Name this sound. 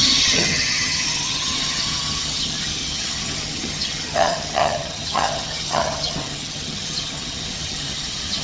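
drone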